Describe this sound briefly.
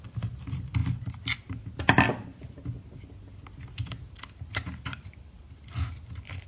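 Screwdriver turning out the screws of a plastic dishwasher pump housing.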